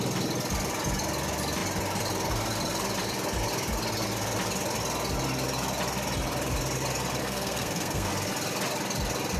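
A small tourist boat's engine running steadily underway, with irregular low thumps throughout.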